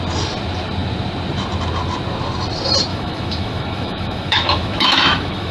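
Two sharp metallic clinks, about four and a half and five seconds in, from handling the stainless steel bowl of a stand mixer, over a faint steady low hum.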